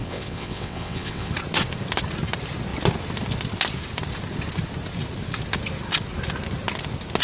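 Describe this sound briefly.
Open wood campfire crackling: irregular sharp pops and snaps over a faint steady hiss.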